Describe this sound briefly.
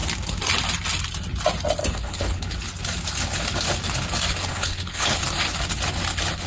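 Packaging crinkling and rustling as it is handled, with small clicks throughout.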